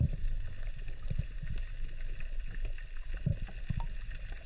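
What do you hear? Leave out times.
Underwater sound picked up by a camera in its housing: muffled water movement with scattered clicks and knocks.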